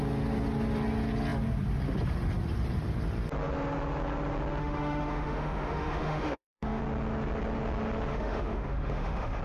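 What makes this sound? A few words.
car engine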